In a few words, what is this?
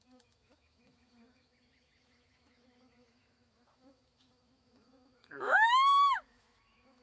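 rifle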